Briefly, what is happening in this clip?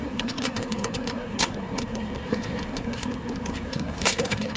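Small clicks and taps of fingers handling and fitting parts into the sheet-metal frame of a Chinon FZ-357 floppy disk drive.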